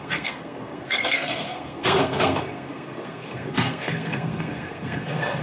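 Metal ladle stirring a milky liquid in a metal pot, clinking and scraping against the pot's sides in scattered knocks, the loudest about two and four seconds in.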